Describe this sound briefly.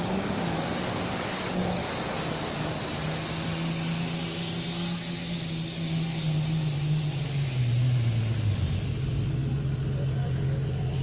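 Diesel pulling tractors under full load dragging a weight sled.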